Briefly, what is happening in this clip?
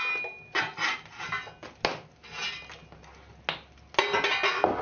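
Cooking clatter at an open hearth: a metal utensil clinking against a cast-iron pot and an earthenware dish while fried eggplant slices are handled. A low steady fire and frying noise lies beneath.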